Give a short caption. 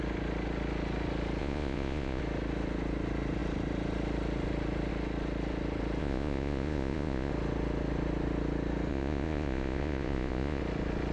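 Engine and road noise of a vehicle being driven along at road speed.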